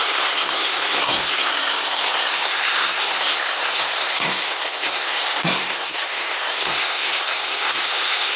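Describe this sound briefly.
Noodles, cabbage, meatballs and sausage frying with a steady sizzle in a coated frying pan while being stirred and tossed with a wooden spatula, with a few soft knocks of the spatula against the pan.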